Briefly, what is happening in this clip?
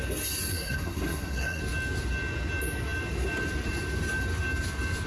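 Amtrak Superliner bilevel passenger cars rolling past at a crossing: a steady, dense low rumble of wheels on rail.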